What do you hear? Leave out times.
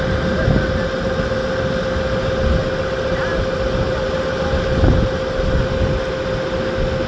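Tour boat's engine running steadily with a constant hum, while wind buffets the microphone in irregular gusts.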